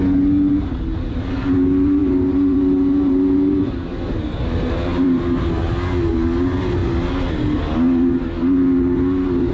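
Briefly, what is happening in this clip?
Husqvarna motocross motorcycle engine at racing speed, heard close up from a camera on the bike itself, its pitch climbing and falling again and again as the rider works the throttle and gears.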